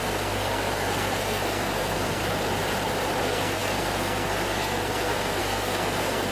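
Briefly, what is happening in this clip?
A boat's engine running steadily under way: a loud, constant drone with a held tone and a low hum. Under it is the steady rush of the churning wake.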